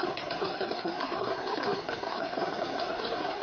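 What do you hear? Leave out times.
Underwater ambience picked up by a camera in a waterproof housing on the seabed: a dense, continuous crackle of small clicks and ticks.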